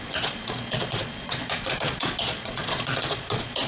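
Typing on a computer keyboard: a faint, irregular run of quick keystrokes.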